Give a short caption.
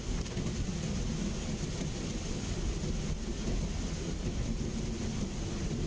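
Steady rain pattering on the roof and windshield of a moving Mitsubishi Mirage, heard from inside the cabin over the low rumble of the car driving on a wet road.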